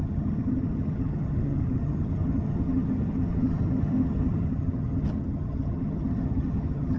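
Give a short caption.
Bobcat E42 mini excavator's diesel engine and hydraulics running under load while digging a trench, heard from inside the cab.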